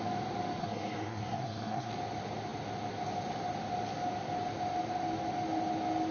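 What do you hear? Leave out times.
Wood pellet heater's blower fans running: a steady whine over an even fan hum, with a fainter lower tone that fades in and out.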